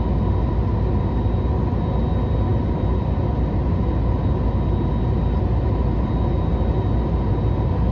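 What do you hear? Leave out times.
Airbus A321neo cabin noise from a window seat over the wing: the steady rush of the engines and airflow during the climb.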